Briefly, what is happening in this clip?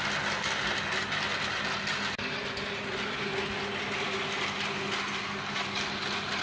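Battery-powered Tomy toy trains running on blue plastic track: the steady whirr of their small motors and gearboxes, with a dense, rapid clicking as the trains roll over the track.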